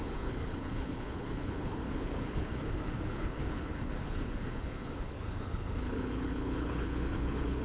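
Honda motorcycle's engine running at road speed under the rider, with wind rumble on the microphone. The sound drops suddenly near the end.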